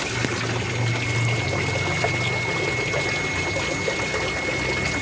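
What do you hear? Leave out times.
Water pouring and splashing steadily into a fish pond. A low hum and a thin, steady high whine run under it.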